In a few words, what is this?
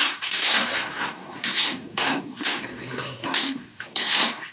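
spatula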